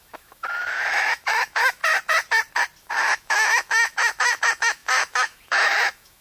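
Female red junglefowl cackling: one drawn-out call, then a quick run of about fourteen short clucks, then a final drawn-out note near the end. It is a hen's call of readiness to mate, used as a lure to draw in males.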